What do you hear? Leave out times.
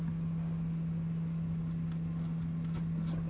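Steady low mechanical hum with a rumbling noise beneath it.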